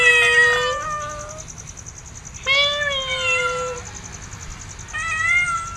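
Young white-and-tabby cat meowing three times: a long meow that fades out about a second in, a second one a little before the middle, and a fainter, shorter one near the end.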